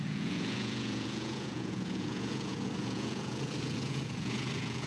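Mud bog truck engine running hard at high revs as it drives through the mud pit, loud and fairly steady in pitch over a steady hiss.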